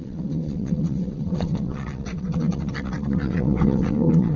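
A dog sniffing and panting close by while searching for a scent, with scattered light scratching and rustling clicks.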